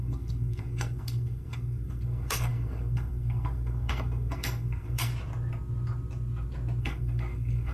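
Scattered small clicks and taps as metal shielding and a screw are worked into place inside an opened DLP projector's chassis, with a few sharper clicks in the middle, over a steady low hum.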